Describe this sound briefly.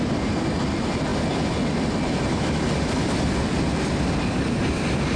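Steady low rumble of a moving vehicle, unbroken and even in level throughout.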